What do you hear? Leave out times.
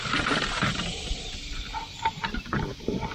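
Rear side-window louver being handled and set against the car's quarter window: scattered rustling, light knocks and clicks.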